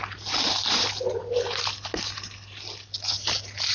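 Irregular crunching and rustling of dry leaf litter and soil being disturbed close to the microphone, with a few sharp clicks.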